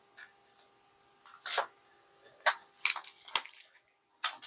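Handling noise from a steel measuring-tape reel and its plastic case: a few separate clicks, knocks and rustles as the reel is moved and settled into the case.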